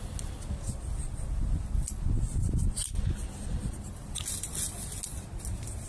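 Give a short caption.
Sixleaf SL-14 folding knife being flicked open and closed, giving about four sharp metallic clicks of the blade snapping into place.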